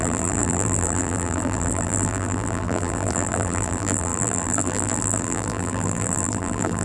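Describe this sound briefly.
Truck driving along a winding road, heard from the cab: a steady low engine drone under road noise, with scattered light ticks and rattles and a thin high-pitched hiss that swells and fades.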